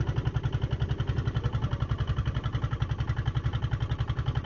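Boat engine running steadily under way, a rapid regular thudding of about ten beats a second.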